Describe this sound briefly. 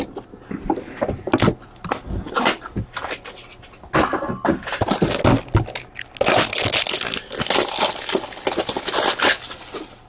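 Trading cards and their foil pack wrappers being handled.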